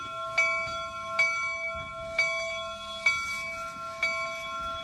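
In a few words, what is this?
locomotive bell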